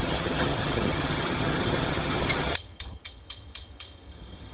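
Gas range's spark igniter ticking six times, about four a second, as the burner knob is turned to light; the burner catches once the ticking stops. A steady low hiss comes first and drops away just as the ticking starts.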